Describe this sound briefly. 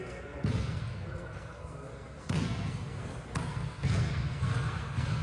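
A volleyball being hit and bouncing on a hardwood gym floor.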